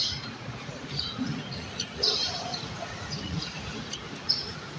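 Close-up eating sounds: chewing mouthfuls of instant noodles, with a plastic fork stirring and scraping in a paper cup. There is a sharp click right at the start.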